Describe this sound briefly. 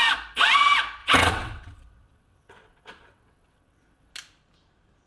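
Milwaukee M18 Fuel 2753 cordless impact driver running in short bursts: first driving a wood screw into an old board.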